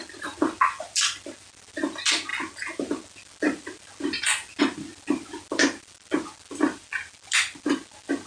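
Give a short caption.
Chewing and lip-smacking.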